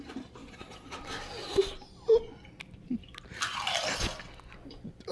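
Pringles potato crisps being bitten and crunched in the mouth close to the microphone, in irregular loud crunches.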